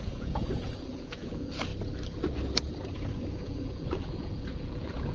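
Steady low rumble of wind and water around a small fishing boat, with a faint steady hum and a few light clicks and knocks, the sharpest near the middle.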